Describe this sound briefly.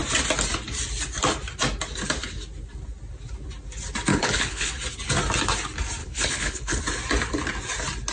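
Folded cardstock and patterned paper being handled and pressed down by hand: light rustling and crackling that comes and goes, with short quiet gaps.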